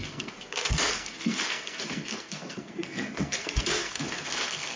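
Pumpkin pulp and seeds being scooped out by hand: irregular wet scraping and crackling, with a few dull thuds of the pumpkin against the wooden table.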